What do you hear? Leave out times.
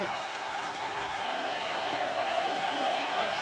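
Large ballpark crowd cheering, a dense steady roar of many voices.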